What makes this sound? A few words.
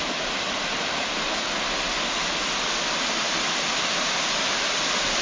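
waterfall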